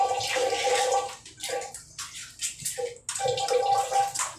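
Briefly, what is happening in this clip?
Water splashing and running in a tiled shower stall as a small white dog is washed, in irregular splashes.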